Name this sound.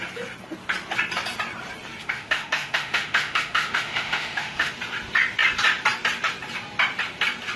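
tapping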